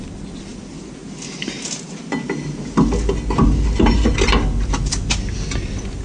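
Metal clicks and knocks of a brake caliper, fitted with pads, being handled and slid over a new rear brake disc, with a cluster of sharper knocks in the second half.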